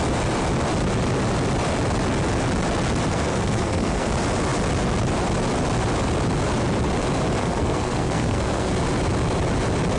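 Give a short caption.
Loud, steady wind noise on the microphone of a moving scooter, with the scooter's engine running steadily underneath.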